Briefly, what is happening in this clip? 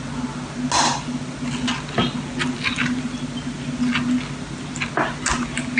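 Teaspoon scraping and digging out the soft flesh of round courgettes: small wet scrapes and clicks.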